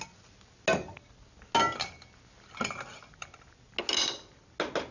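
Pots, bowl and sieve knocking and clinking as they are handled to strain tomato sauce: a series of sharp knocks, one with a brief ring about three and a half seconds in.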